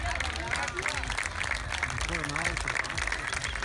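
Audience applauding with scattered clapping, while voices talk in the crowd.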